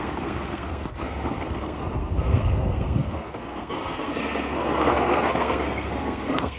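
Arrma Fireteam 6S RC truck driving over rough, cracked asphalt. Its brushless motor and drivetrain whir and its tyres scrub the pavement, building to the loudest pass about four to five seconds in and then cutting off near the end.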